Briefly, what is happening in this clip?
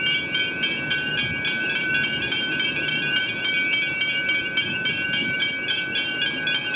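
Railway level-crossing bells ringing continuously in fast, even strokes, with steady high ringing tones, while the crossing is active.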